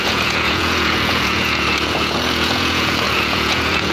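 Motorcycle engine running steadily while under way, heard from on the bike.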